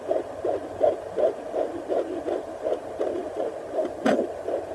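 Fetal heartbeat picked up by a handheld fetal Doppler: a fast, even whooshing pulse, about three beats a second, faint because of the baby's position. There is a single sharp knock about four seconds in as the probe shifts.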